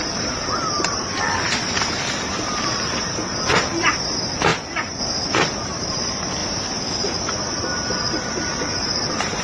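Steady high-pitched insect chirring, with a few sharp clicks around the middle.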